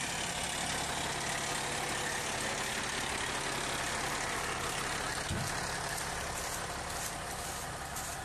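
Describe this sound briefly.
Fire engine's diesel engine running steadily.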